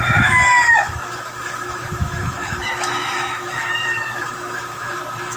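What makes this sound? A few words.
rooster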